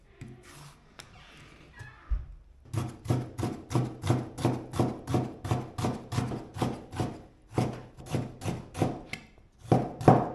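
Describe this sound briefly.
Cleaver cutting pickled napa cabbage (suancai) on a wooden chopping board. A few soft cuts come first.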